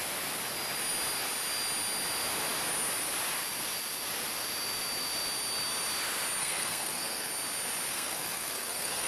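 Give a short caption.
Swiwin SW220B model jet turbine starting and running.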